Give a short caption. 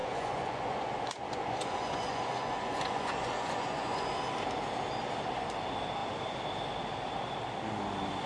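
Steady loud outdoor rumble.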